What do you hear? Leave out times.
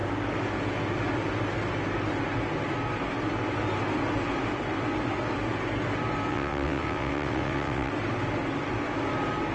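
UTB Universal 650 tractor's four-cylinder diesel engine running steadily under load, heard from inside the cab while it pulls a combinator (seedbed cultivator) across a field.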